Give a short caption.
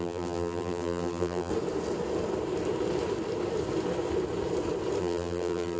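Waste-oil burner built from a fire-extinguisher bottle, fed by a bouncy-castle blower, running with a steady, loud rushing hum of fan and flame. It is burning with a bit too much oil and running wet.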